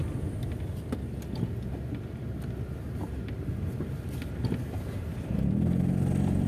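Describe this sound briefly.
Mercedes-Benz car's engine and tyre noise heard from inside the cabin while driving slowly.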